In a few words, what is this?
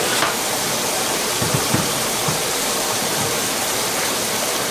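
hiss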